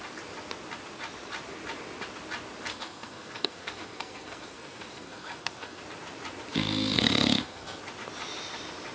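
English bulldog snoring in its sleep: one loud snore about six seconds in, lasting under a second, with softer breathing noises at the start and near the end.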